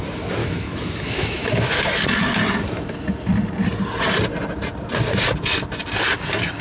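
Cardboard boxes of dates being handled on a cloth car seat: irregular scraping, rustling and light knocks as the boxes are opened, lifted and slid about.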